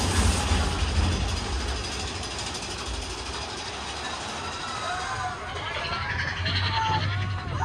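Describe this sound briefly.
Mine-train roller coaster running through a tunnel, its cars rattling on the track.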